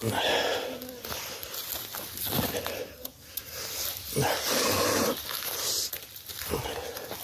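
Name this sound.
rustling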